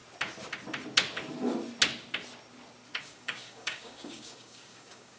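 Chalk writing on a blackboard: irregular sharp taps and short scratches of the chalk stick, thickest in the first four seconds, then thinning out. A short low hum sounds about one and a half seconds in.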